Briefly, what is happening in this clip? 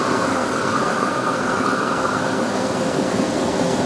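Dörries SD 600/6500 CNC vertical turning lathe running.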